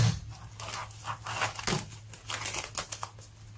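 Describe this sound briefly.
Hands handling paper and clear plastic zip pouches in a ring binder: soft rustling and crinkling with scattered light taps and clicks.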